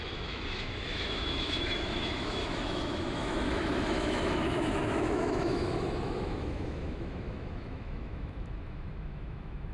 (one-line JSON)
{"title": "Xinsheng Park - Taipei EXPO Park - walking in the Park", "date": "2014-02-15 14:38:00", "description": "walking in the Park, Birds singing, Aircraft flying through, Traffic Sound, Binaural recordings, Zoom H4n+ Soundman OKM II", "latitude": "25.07", "longitude": "121.53", "timezone": "Asia/Taipei"}